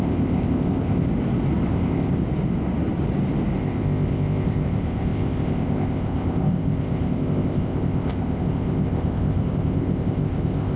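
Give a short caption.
Passenger cabin of an E3-series Shinkansen train running at high speed: a steady, low running noise of wheels on rail and air rushing past, heard through the carriage window.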